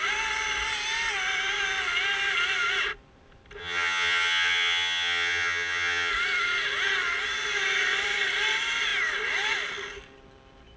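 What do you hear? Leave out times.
Two-stroke chainsaw at high revs cutting off pine limbs, its pitch dipping and wavering as the chain bites.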